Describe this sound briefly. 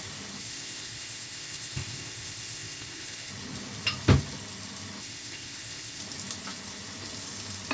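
Prawns and green chillies sizzling in a frying pan, with a wooden spatula knocking and scraping against the pan as they are stirred. The knocks come at scattered moments.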